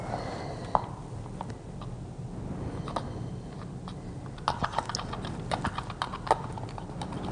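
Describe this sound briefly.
Light, scattered clicks and taps of a plastic water bottle and its cap being handled, now holding ball clay powder and water.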